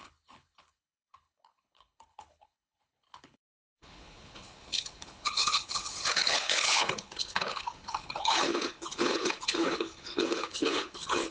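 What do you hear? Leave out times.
Hard clear ice cubes bitten and crunched between the teeth in bursts of sharp cracks with short pauses between.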